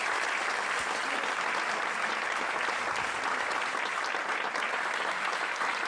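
Audience applauding: dense, steady clapping that eases off right at the end.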